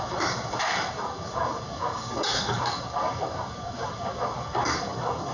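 A few sharp, separate metallic clicks and clinks from a wrench working the carburetor-to-manifold mounting nuts a small turn at a time.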